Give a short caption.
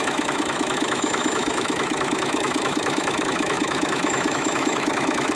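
New Holland Ghazi tractor's diesel engine running steadily with a fast, even beat as the tractor creeps forward under load.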